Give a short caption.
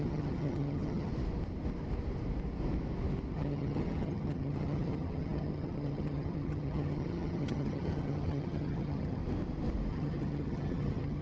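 Airbus A320 cabin noise on final approach, heard from a window seat beside the engine: the engine and rushing air make a steady low rumble with a faint hum running through it.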